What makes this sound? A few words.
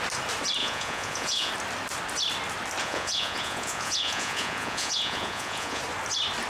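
sparrow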